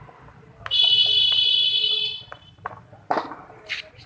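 A steady, high-pitched alarm-like beep or buzzer tone lasting about a second and a half, starting about a second in. Near the end comes a single sharp knock of a cricket ball striking.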